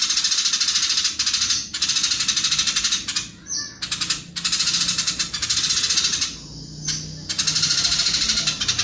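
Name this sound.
sparrow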